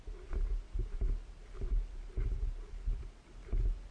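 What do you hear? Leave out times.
Dull, irregular thumps and knocks from an airsoft sniper rifle with a mounted camera being carried at a walk, the footsteps and handling jolting through the gun. A steady low rumble runs underneath.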